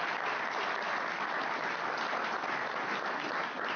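Audience applauding: many people clapping in a dense, steady patter.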